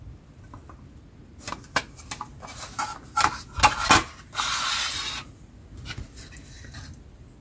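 Hard plastic model-motorcycle body parts being handled and set down: a scatter of light clicks and taps, the loudest a sharp click about halfway through, then a brief rub of plastic sliding on the table.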